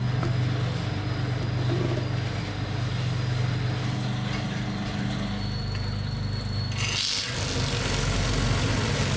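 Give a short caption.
Steady machine hum in a honey house while honey frames are handled and loaded into a radial extractor.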